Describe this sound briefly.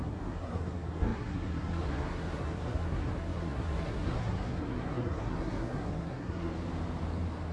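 Boat underway at speed: a steady low engine hum over rushing water from the hull and wake, with wind buffeting the microphone.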